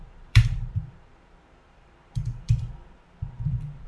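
Clicks of a computer keyboard: one sharp click about half a second in, then after a pause a handful of lighter clicks in the last second and a half.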